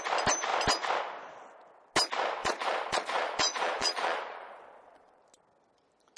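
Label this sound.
pistol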